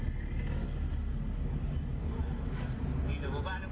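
Steady low rumble of a car's engine and road noise heard from inside the cabin while driving slowly, with faint voices near the end.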